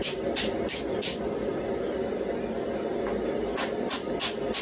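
Wooden mallet striking a steel knife blade held on an anvil: a quick run of about four blows, roughly three a second, a pause of over two seconds, then another run of four or five blows near the end. A steady low roar from the running gas forge sits underneath.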